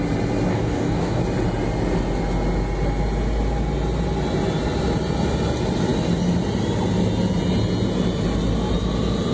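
Cabin noise of an MD-88 taxiing before takeoff: a steady low rumble from its rear-mounted Pratt & Whitney JT8D turbofan engines, with faint whines that rise in pitch over the last few seconds.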